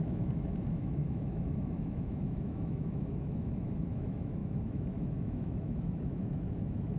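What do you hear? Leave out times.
Airliner cabin noise during the climb after takeoff.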